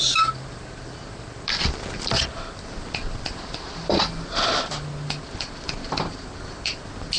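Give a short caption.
A person making sounds to get a cat's attention.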